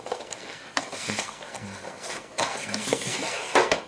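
Stiff cardboard model-kit box being opened by hand: the lid slides off with rustling and scraping of card, broken by a few sharp knocks, the loudest near the end as the box is set down on the cutting mat.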